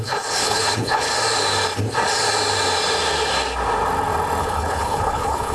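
2023 Honda Civic Type R (FL5) turbocharged 2.0-litre four-cylinder engine running with the stock air filter in the factory airbox. It is blipped three times, about a second apart, then settles into a steady idle.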